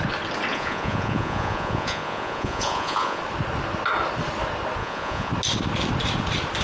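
Liquid poured from a bottle through a metal jigger into a steel cocktail shaker, with light clinks and taps of glass and metal bar tools; a sharper clink about three and a half seconds in and a quick run of small clicks near six seconds.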